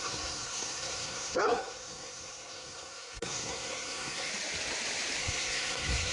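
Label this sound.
dog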